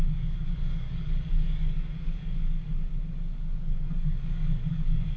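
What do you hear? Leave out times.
Low, steady rumble of wind buffeting a GoPro mounted on the outside of a moving Dacia Sandero, with the car's road and engine noise underneath. A faint steady high whine runs along with it.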